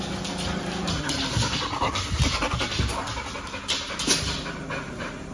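Golden retriever panting close by, a steady run of short breaths.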